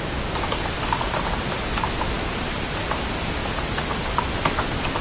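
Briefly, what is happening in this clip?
Computer keyboard being typed on: faint, irregular key clicks, some in quick clusters, over a steady hiss.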